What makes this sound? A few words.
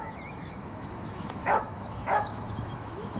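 animal call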